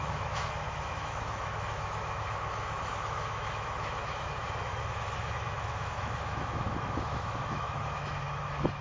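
Slow diesel work train passing: the steady drone of the locomotive engines with the rumble of wagons rolling on the track. A sharp knock about eight seconds in, followed by a few clanks, is the loudest sound.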